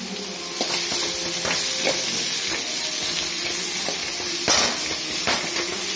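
Sliced onions and green chillies sizzling in hot oil in an aluminium kadai while a metal slotted spatula stirs them, scraping and clicking against the pan. The sizzle gets brighter about half a second in, and the loudest knock of the spatula on the pan comes about four seconds in.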